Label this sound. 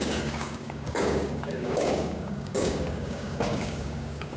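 footsteps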